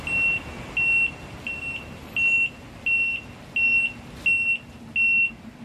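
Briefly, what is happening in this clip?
Heavy dump truck engine running.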